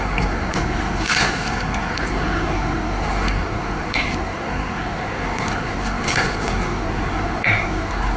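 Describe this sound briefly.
Plastic takeaway container being opened.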